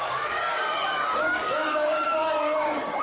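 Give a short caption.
Spectators shouting and cheering on relay runners, many voices overlapping without a break, some of them high-pitched.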